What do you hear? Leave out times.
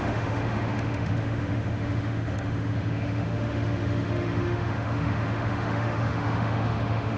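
Melbourne tram running along a city street: a steady low electrical hum over road and wheel noise.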